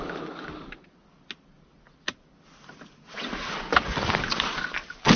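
Soft rustling and handling noise in a brush-covered hunting blind, with a single sharp knock about five seconds in.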